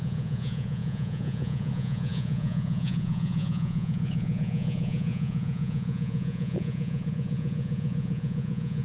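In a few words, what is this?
truck engine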